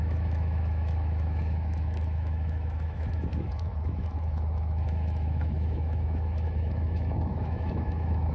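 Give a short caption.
Motorcycle engine running at low speed with heavy wind rumble on the microphone.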